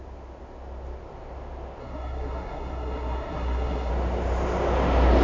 welschen ennest, hagener str, bahnübergang
an bahnübergang, nachmittags, wartend, ein fahrradfahrer schneuzt sich, durchfahrt einer einzelnen lok - aufnahme aus offenem pkw dach
soundmap nrw: social ambiences/ listen to the people - in & outdoor nearfield recordings